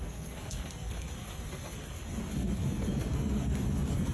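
Rain falling steadily, with a low rumble of thunder building about two seconds in and easing off near the end.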